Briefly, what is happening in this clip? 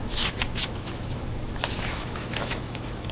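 Pages of a hardback cookbook being turned by hand: several soft paper swishes and rustles, one after another, with a few faint ticks.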